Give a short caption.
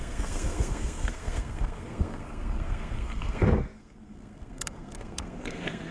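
Mountain bike descending a dirt downhill trail at speed: wind buffeting the camera microphone over the rumble and rattle of tyres and bike on roots and dirt.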